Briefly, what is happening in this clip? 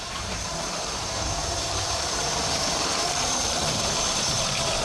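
LEGO Power Functions train motor running on one of its two motors, with the plastic wheels rolling on LEGO track: a steady mechanical whir with a high thin whine, growing louder as the engine comes close.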